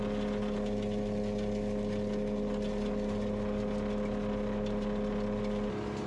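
Gold-ore mill plant running: a steady machine hum from its motors, mixed with crushed ore pouring off a conveyor belt into a chute. About six seconds in the strong steady hum stops and a slightly quieter machine noise carries on.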